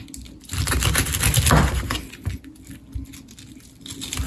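Serrated knife sawing through the crisp, crackled skin of roast pork belly: a run of crunchy crackles starting about a second in, with one sharper crack in the middle, a quiet pause, then crackling again near the end.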